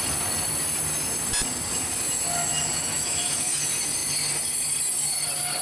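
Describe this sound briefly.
Container freight train rolling past close by: a steady rush of wagon wheels on the rails with a high, steady squeal from the wheels.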